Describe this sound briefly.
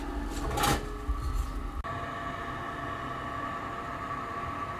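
Cinderella Comfort electric incinerating toilet starting its burn cycle after the flush button is pressed: a steady fan hum, not very loud.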